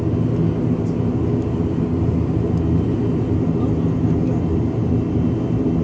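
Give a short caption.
ATR twin-turboprop airliner's engines and propellers, heard from inside the cabin as a loud, steady drone with several low steady tones while the aircraft taxis.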